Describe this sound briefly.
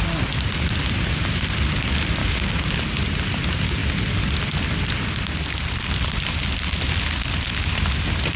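Steady rain falling, with scattered sharp ticks of single drops over a low rumble.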